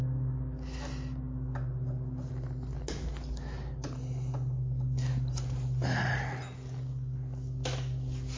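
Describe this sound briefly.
A few sharp metallic clicks and ticks from hand tools pulling cotter pins out of ATV ball joints and tie rods, over a steady machine hum that is the loudest sound throughout.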